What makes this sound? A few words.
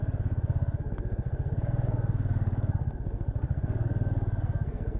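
motorcycle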